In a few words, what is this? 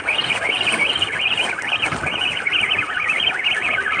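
animal calls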